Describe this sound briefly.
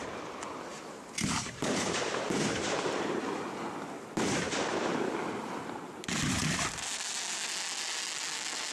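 Aerial fireworks display.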